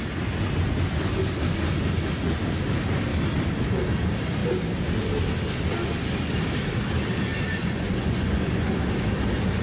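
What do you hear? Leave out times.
Freight train's cars rolling past: a steady, loud rumble of steel wheels on the rails that holds unchanged throughout.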